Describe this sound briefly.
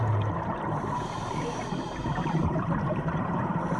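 Scuba regulator breathing underwater.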